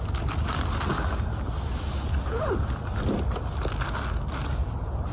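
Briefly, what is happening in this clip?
Plastic bag and backpack being handled and rummaged through: crinkling and rustling with scattered sharp clicks.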